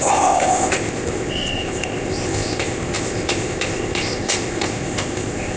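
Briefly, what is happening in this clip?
Spinning fishing reel clicking faintly and irregularly while a hooked fish is reeled in.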